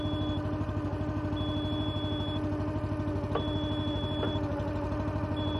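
Hinowa Lightlift 15.70 spider lift's power unit and hydraulics running steadily while its outriggers fold up, with a high warning beep about a second long sounding every two seconds.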